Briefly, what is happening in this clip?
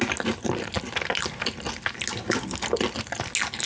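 Close-miked chewing of boneless fried chicken by two people: a dense, continuous run of smacking mouth sounds and small clicks.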